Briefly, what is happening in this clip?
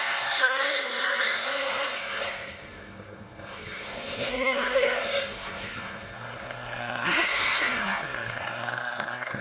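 Small nitro (glow-fuel) engine of a 1:10 Serpent 720 RC touring car running at high revs with a high-pitched whine, its pitch climbing and dropping with the throttle and sweeping down each time the car passes, several times over.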